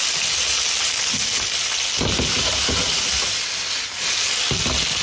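Diced vegetables sizzling in hot olive oil with garlic, ginger and chili in a stainless steel frying pan, a steady hiss as the pan is shaken over the hob. Two short knocks, about one and a half seconds in and near the end.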